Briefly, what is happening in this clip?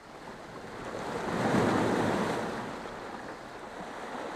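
Outdoor ambience.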